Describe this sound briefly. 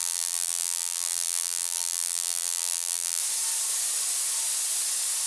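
DMG MORI CMX1100V vertical machining center high-speed milling 1045 steel dry with a half-inch Sandvik five-flute end mill at about 9,000 rpm, full 1-inch depth of cut: a steady hissing cut with a faint steady whine underneath.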